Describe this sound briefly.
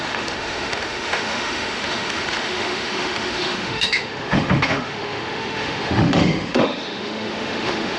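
Metal clanks and clinks from a box trailer's drawbar hardware (coupling, jockey wheel and safety chain) being handled, a handful of sharp knocks, some with a brief metallic ring.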